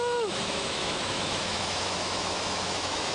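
Steady, loud rushing cabin noise of a Cessna 208B Grand Caravan on landing: its turboprop engine, propeller and airflow heard inside the cockpit. Near the start a brief steady tone sounds for under a second over the noise.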